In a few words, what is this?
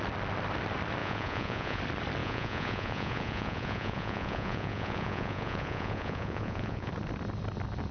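drone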